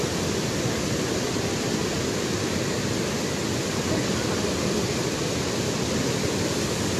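Flood-swollen river of muddy water rushing past in a steady, loud, unbroken rush of churning water.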